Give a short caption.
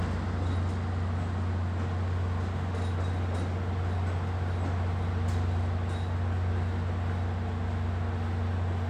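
VIA Rail passenger train rolling slowly out of the station, its wheels clicking over the rails.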